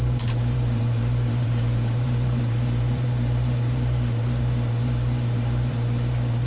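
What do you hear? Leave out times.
Computer keyboard typing.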